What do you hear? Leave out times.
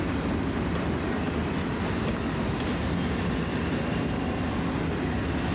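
Freight train of intermodal well cars rolling through a curve: a steady rumble of wheels on rail.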